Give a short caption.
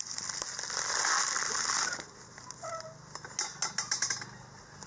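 Coconut husk being pried off on an iron dehusking spike.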